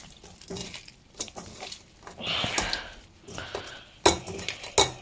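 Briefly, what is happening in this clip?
Hands mixing raw prawns in a wet spice marinade in a stainless steel colander.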